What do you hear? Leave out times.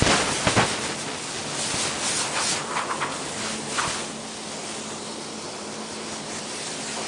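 Compressed-air blow gun hissing as it blows down a bare-metal truck sleeper, in long blasts with a couple of short breaks.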